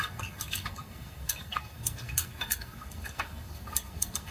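A chopstick stirring liquid in a glass, ticking irregularly against the glass several times a second.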